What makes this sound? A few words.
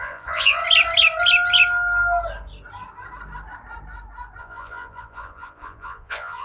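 bulbul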